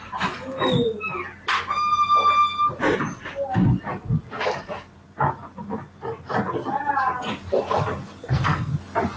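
A dog whining in high, drawn-out tones, one held for about a second and a half, mixed with sharp clicks and knocks.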